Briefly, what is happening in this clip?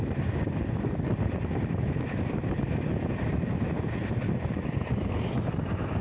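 Passenger train coach running at speed, heard from outside its window: a steady rumble of wheels on the rails mixed with air rushing past the microphone.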